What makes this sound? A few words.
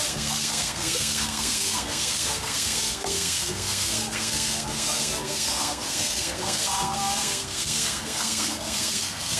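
slushie machine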